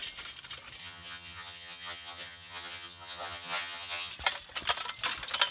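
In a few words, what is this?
horse-drawn harrow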